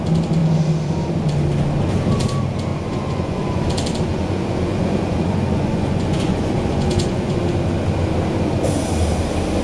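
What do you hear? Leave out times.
Inside a transit bus near the rear, where the 2011 NABI 416.15's Cummins ISL diesel engine sits, running with a steady loud rumble.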